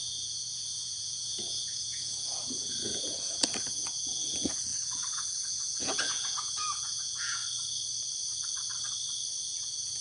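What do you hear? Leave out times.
Steady, high-pitched chorus of insects, crickets or cicadas, in tropical undergrowth.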